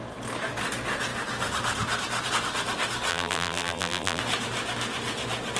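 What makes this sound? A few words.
fish scraping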